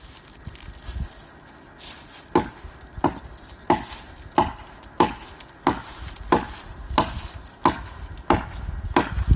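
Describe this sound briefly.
Hatchet chopping into a fallen tree trunk.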